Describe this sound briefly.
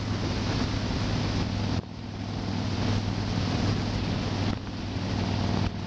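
Yamaha XV1600 Wildstar's V-twin engine running steadily at highway cruising speed, under heavy wind noise on the microphone.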